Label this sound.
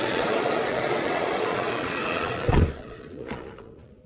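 hair dryer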